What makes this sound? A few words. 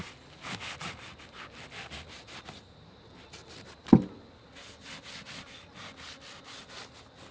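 knife cutting meat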